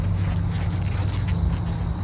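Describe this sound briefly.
Insects calling in a steady, unbroken high-pitched 'pii-pii' tone, with a low hum underneath.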